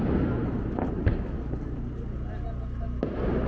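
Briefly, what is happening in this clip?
A fireworks display.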